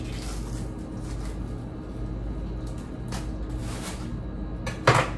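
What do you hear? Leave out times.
Dry onion skin being peeled off with a paring knife: short papery crackles and rustles.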